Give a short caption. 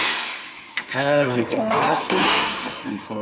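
Hammer blows on a cold chisel driving a crease into a steel repair-panel strip clamped to a metal bench. The blows are irregular, sharp metallic strikes with a short ring after each.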